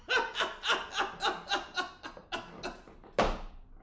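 An elderly man laughing heartily in quick, rhythmic bursts, about four a second. Near the end comes a single loud burst, the loudest sound here.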